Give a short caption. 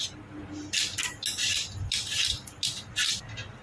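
Vegetable peeler scraping the skin off a raw green mango.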